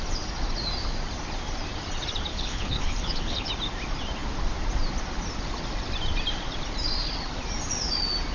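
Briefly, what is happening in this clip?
Birds calling now and then, short high chirps scattered throughout, over a steady low rumble of outdoor background noise.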